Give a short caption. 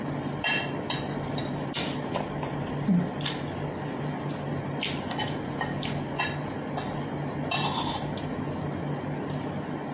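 Metal fork and spoon clinking and scraping against a pan and plates while eating, a dozen or so sharp separate clinks, over a steady low hum.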